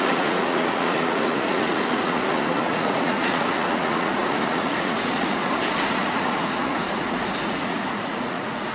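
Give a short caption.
R32 subway train pulling out of the station into the tunnel: a steady rumble of wheels and motors.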